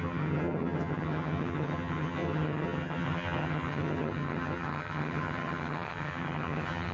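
Bradley fighting vehicle driving on its tracks: a steady low engine drone with track noise, growing louder about half a second in and easing a little after the middle.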